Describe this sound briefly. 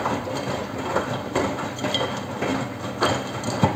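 Miele W 2105 front-loading washing machine spray-filling for the rinse: water sprays into the turning drum, and wet laundry splashes and clatters irregularly inside.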